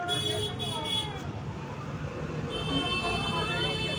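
Voices of people talking in the background, no one close to the microphone. A steady high-pitched tone starts up about three seconds in and holds.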